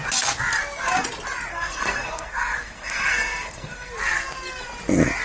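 A steel milk bucket clanks once, sharp and loud, about half a second in, and there is a duller knock near the end as buckets are handled on the ground. Crows caw repeatedly in the background.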